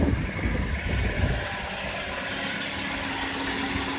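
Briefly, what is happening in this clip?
John Deere 6215R tractor's six-cylinder diesel engine running steadily under load while pulling a plough and passing close by, a steady drone with a hum on top.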